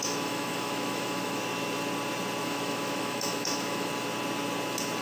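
Computer mouse clicking three times, each click a quick press-and-release pair, over a steady faint electrical hum.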